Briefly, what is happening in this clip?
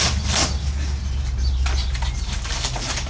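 A Pomeranian scrabbling inside a cardboard box, its claws scraping and knocking on the cardboard in irregular bursts.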